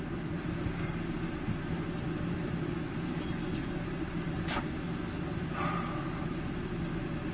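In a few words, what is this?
drill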